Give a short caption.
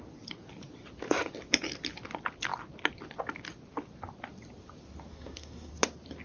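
Close-up crunching and chewing of a crunchy chocolate ice cream dessert, a steady run of sharp, irregular crackles as the bites are chewed.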